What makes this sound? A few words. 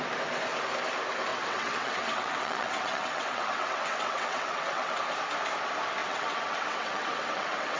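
model train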